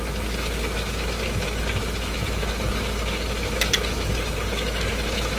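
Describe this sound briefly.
Spicy soft tofu stew (sundubu-jjigae) simmering and sizzling in a pan as a wooden spoon stirs it, with a few sharp knocks of the spoon against the pan.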